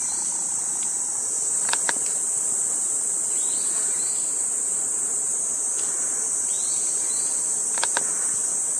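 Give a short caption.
A steady, high-pitched chorus of insects.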